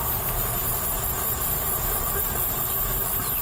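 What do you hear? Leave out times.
A steady chorus of insects stridulating: a high, fast, evenly pulsing trill.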